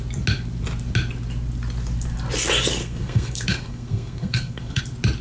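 Bare fingers squishing through soft food on a plate, along with wet chewing and smacking, close to the microphone: a string of short wet clicks, with one longer squish about two and a half seconds in.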